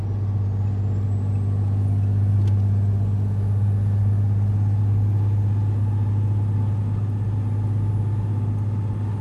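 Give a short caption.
Steady low drone of a Ram 5500 diesel truck driving at highway speed, heard from inside the cab.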